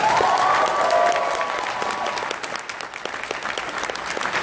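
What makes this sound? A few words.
audience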